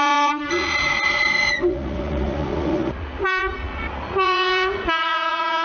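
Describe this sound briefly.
A rapid succession of two-tone train horn blasts from British trains, mostly short high–low pairs sounded one after another.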